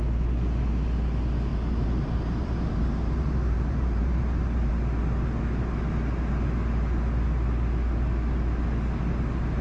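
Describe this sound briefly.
LA Metro light rail train running at steady speed, a constant low rumble and rolling noise heard from inside the car.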